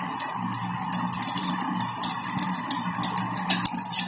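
A spoon stirring milk, sugar and yeast in a small glass bowl, ticking lightly and irregularly against the glass.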